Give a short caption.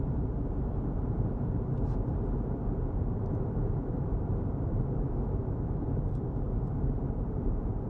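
Steady road and engine noise heard from inside a moving car's cabin, mostly a low rumble of tyres on the highway.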